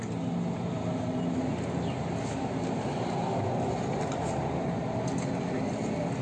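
A steady low rumble with a faint hum running through it, even in loudness throughout.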